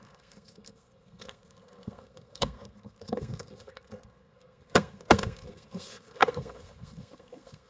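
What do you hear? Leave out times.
A large cardboard shipping box being handled by hand, its panels and flaps pushed, bent and rubbed, with rustling between several sharp knocks.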